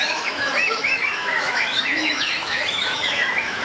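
Songbird chatter and whistling, a dense run of short rising and falling notes that overlap as if from several birds at once, including a caged white-rumped shama (murai batu).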